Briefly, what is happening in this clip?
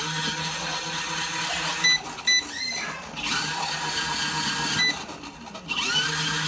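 Mini portable folding washing machine's small motor running its wash cycle in long runs, breaking off briefly and starting again several times.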